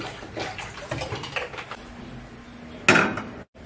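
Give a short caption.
Water being scooped from a plastic jerry can with a stainless steel saucepan: splashing and pouring with the pan knocking against the can.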